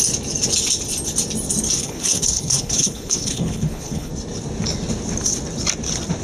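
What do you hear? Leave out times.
Running noise heard inside an Electrostar electric train on the move: a steady rumble with scattered clicks and rattles.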